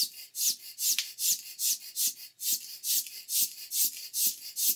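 Short puffs of breath, a little over two a second, blown at a disposable vape's airflow switch, with a faint whistle falling in pitch in some puffs. The puffs trigger the switch, which lights its LED and powers the heater coil.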